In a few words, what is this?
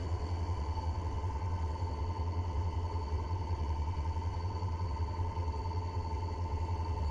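locomotive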